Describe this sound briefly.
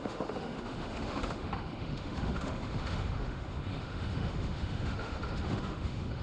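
Wind buffeting the microphone over the crunch of knobby Maxxis mountain bike tyres rolling down dirt and loose rock, with small knocks and clatters from the bike over the rough ground.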